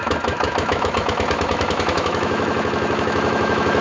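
Single-cylinder 'dompeng' diesel engine, hand-cranked to drive a belt-driven welding generator, running just after starting. Its rapid, even exhaust beats settle into a steady run about two seconds in.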